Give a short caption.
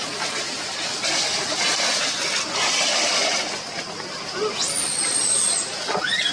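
Outdoor ambience of hissy rustling noise that swells and fades in bursts.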